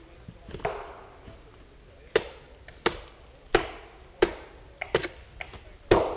Martelage / Cornimont, France - Martelage, ambiance 1
Dans le cadre de l’appel à projet culturel du Parc naturel régional des Ballons des Vosges “Mon village et l’artiste”